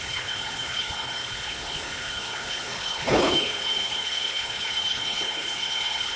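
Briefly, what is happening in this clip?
1906 Norfolk & Western 4-8-0 steam locomotive No. 475 easing into its engine house: a steady high whine over a soft hiss.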